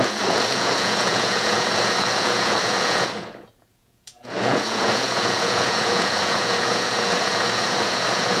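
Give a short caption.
Vitamix high-speed blender chopping a full jar of tomatoes: first a string of short pulses.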